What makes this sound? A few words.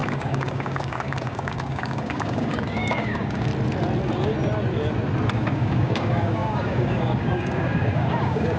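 race car engine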